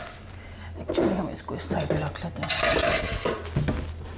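Cookware being handled on a glass-top stove, with metal clanks about a second in and again around three seconds.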